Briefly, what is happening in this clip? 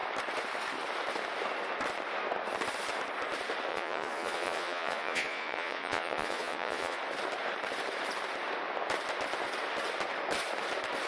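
Many fireworks and firecrackers going off across a town at the same time: a dense, unbroken crackle of overlapping bangs and pops.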